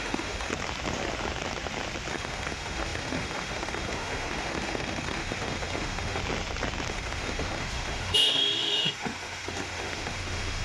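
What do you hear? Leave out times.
Steady rain and water noise on a flooded street.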